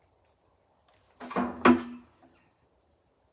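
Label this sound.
rifle shot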